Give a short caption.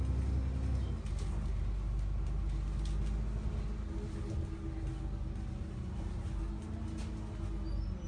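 Cabin sound of an Alexander Dennis Enviro400 double-decker diesel bus under way.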